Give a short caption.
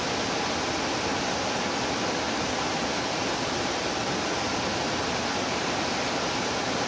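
Small waterfall pouring over a rock ledge into a pool, a steady rush of falling water without a break.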